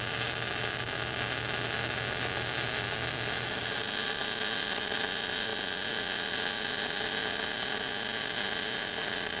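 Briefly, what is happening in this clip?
MIG welder arc burning continuously on steel as a bead is laid with the gun pushed forward, a push weld that drives the wire into the puddle.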